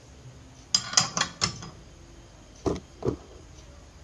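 Steel hand tools clinking and clattering against each other and the scooter's CVT pulley: a quick run of sharp clinks about a second in, then two duller knocks near the end.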